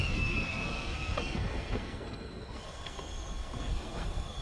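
Electric fishing reel's motor whining steadily as it winds in line. The pitch drops about one and a half seconds in, then jumps to a new steady pitch about three seconds in as the retrieve speed changes. Under it is low wind rumble on the microphone.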